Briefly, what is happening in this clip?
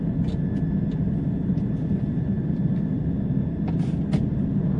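Scania 144L truck's V8 diesel engine running steadily at low speed, heard from inside the cab.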